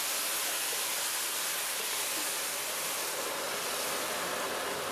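Morning glory stir-frying in a very hot wok: a loud, steady sizzle and hiss.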